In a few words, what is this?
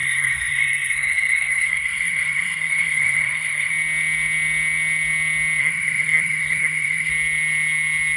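RC plane motor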